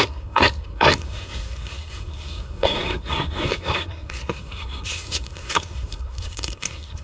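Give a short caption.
Small hatchet striking and scraping a dry branch, splitting it and stripping off its bark.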